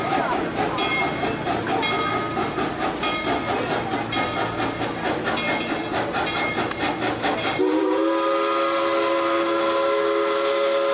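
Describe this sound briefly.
Steam locomotive working hard with a fast rhythmic chuffing.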